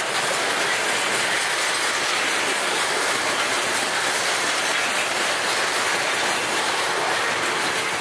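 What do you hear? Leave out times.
Freight wagons of a passing freight train rolling by close at speed, container flats and tank cars, their wheels on the rails making a steady, loud clatter.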